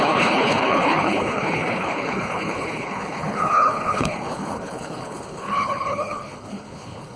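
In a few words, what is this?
ceiling fan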